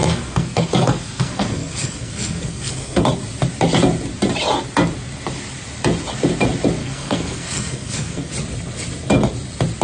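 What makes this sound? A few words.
wok ladle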